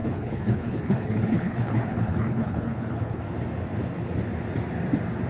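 MARC bilevel passenger coaches rolling past, a steady rumble of wheels on rail with a few light clicks.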